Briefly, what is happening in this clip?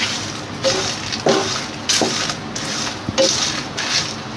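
Wooden spatula stirring whole spices dry-roasting in a kadhai.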